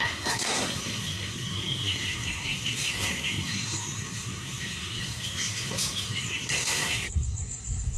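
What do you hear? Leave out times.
A kitchen knife knocking now and then on a wooden chopping board, about seven sharp knocks spread out.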